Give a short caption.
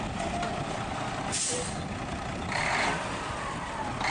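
Semi tractor's diesel engine, apparently a Caterpillar, idling steadily.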